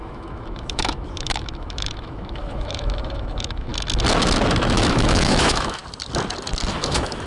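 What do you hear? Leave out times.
Car road and engine noise heard from inside moving cars, with scattered sharp clicks.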